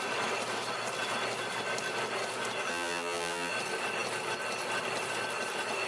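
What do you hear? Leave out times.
High-speed reverse-twist barbed wire machine running: a steady, fast mechanical clatter of its gears and barb-wrapping head, with a constant high whine running through it.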